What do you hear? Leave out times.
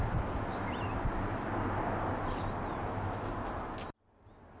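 Gull chicks peeping.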